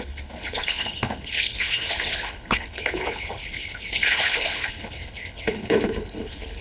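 Water splashing and pouring as a plastic mug scoops from a plastic basin and tips water into a plastic bucket, in two spells of a couple of seconds each. A single sharp knock about five and a half seconds in as the mug is set down in the bucket.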